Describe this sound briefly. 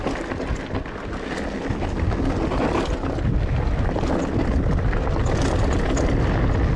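Mountain bike being ridden over a rough trail: steady wind buffeting on the microphone, with tyres crunching over rocks and the bike rattling and clattering over bumps throughout.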